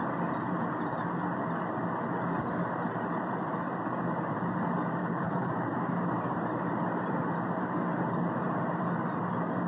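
Steady, unchanging machine hum with a faint low tone in it.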